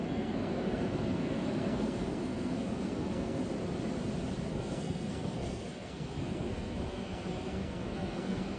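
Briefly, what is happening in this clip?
Locomotive-hauled freight train of tank containers on flat wagons running past: a steady hum from the locomotive over the rumble of wheels on the rails.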